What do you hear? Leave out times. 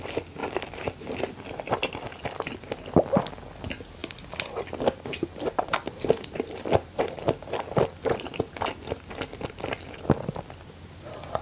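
Close-miked chewing of big mouthfuls of salmon nigiri sushi: many small mouth clicks, coming in bouts with brief lulls.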